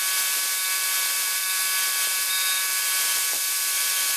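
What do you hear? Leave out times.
CNC router spindle running at high speed with a steady whine of several tones, over the loud hiss of a compressed-air and oil blast. A 3 mm two-flute carbide endmill is milling HDPE sheet.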